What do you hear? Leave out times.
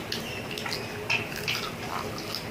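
A child biting and chewing a battered chicken lollipop, with scattered short clicks and crunches of the bites.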